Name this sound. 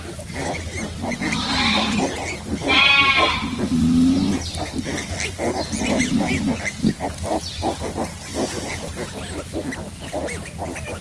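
pig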